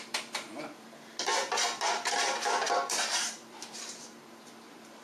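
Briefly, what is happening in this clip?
Metal spoon scraping and clinking against a stainless steel mixing bowl as liver sausage filling is scooped into a metal funnel. It comes in runs of quick strokes with short pauses between them.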